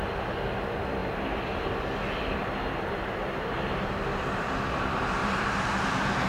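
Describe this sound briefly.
Airbus A320 airliner's twin jet engines at takeoff thrust: a loud, continuous roar with a deep rumble as it rolls down the runway, lifts off and climbs away.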